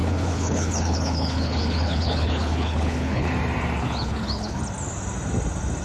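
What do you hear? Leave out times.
Diesel engine of an eight-wheel tipper truck running steadily with a low hum while the hydraulic tipper body rises.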